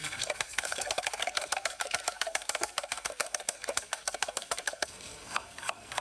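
Rapid, dense clicking knocks for about five seconds, then a kitchen knife chopping garlic on a wooden board at about three chops a second.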